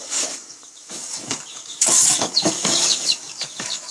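Day-old Silver Duckwing Leghorn chicks peeping, a run of short, high, falling cheeps that grows busier in the second half. About one and a half seconds in, the plastic brooder box lid gives a loud rustle and clatter as it is lifted.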